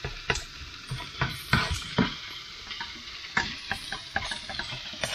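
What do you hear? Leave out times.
Diced potatoes, onions, bacon and garlic sizzling in a frying pan, with a spatula scraping and knocking against the pan at irregular moments as the food is stirred.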